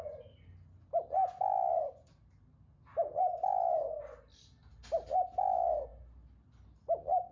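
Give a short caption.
Spotted doves cooing.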